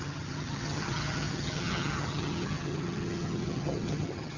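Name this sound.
motorbike traffic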